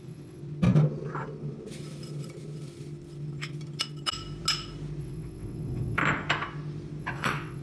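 Metal spoon knocking, clinking and scraping against porcelain bowls as food is scraped from a small bowl into a larger one: a knock about half a second in, a quick run of ringing clinks in the middle, and two short scrapes near the end, over a steady low hum.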